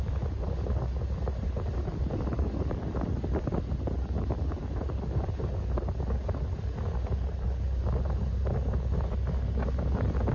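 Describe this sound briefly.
Wind buffeting the microphone aboard a passenger ferry under way, over a steady low rumble of the ship's engine.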